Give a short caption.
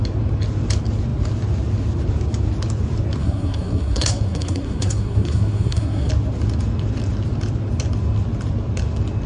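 Phillips screwdriver turning out the screws that hold a glycol pump's bracket to its motor: faint metal clicks and scraping.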